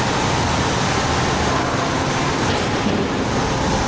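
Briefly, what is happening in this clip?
Hyd-Mech S-25P swing-frame horizontal band saw running and cutting rectangular metal tubing under flowing coolant: a steady, unbroken machine noise with faint steady tones.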